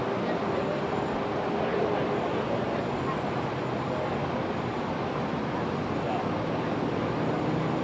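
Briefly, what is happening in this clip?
Steady outdoor street noise with a motor vehicle's engine running.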